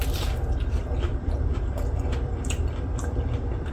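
A man chewing a bite of a breaded, cream-cheese-stuffed jalapeño popper dipped in blue cheese dressing: faint, irregular small mouth clicks.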